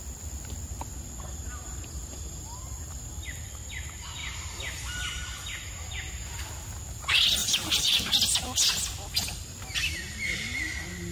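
Outdoor forest ambience with a bird giving a quick run of short falling chirps, and a steady high-pitched hum in the background. About halfway through comes a couple of seconds of loud, crackly rustling close to the microphone, the loudest sound here. The chirps return near the end.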